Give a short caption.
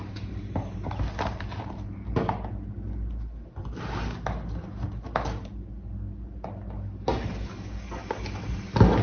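Small zip-lock plastic bags of air-dry clay being handled and shuffled in a cardboard box: irregular soft crinkles and light taps, with a faint steady hum underneath.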